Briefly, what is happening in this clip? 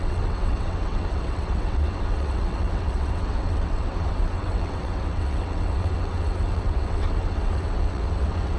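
Outdoor unit of a Vaillant aroTHERM plus 7 kW air-source heat pump running, heard up close as a steady, unbroken low hum with a few faint steady tones above it.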